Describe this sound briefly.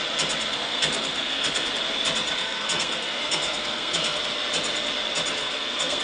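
1955 Brown & Sharpe No. 2 universal milling machine running under power feed, its 5-inch carbide-tipped shell mill turning at about 95 rpm through a face cut. A steady mechanical whir from the spindle and feed gearing.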